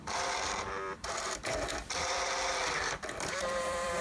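Nakamichi CD-700II car CD player's slot-loading mechanism ejecting a disc: a click, then its small motor and gears whirring in several runs, broken by sharp clicks.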